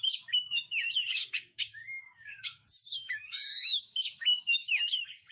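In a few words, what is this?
magpie-robin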